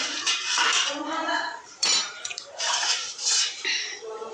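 Stainless steel pot lid and steamer basket clattering and clinking as the lid is taken off the momo steamer, with a few sharp metal knocks.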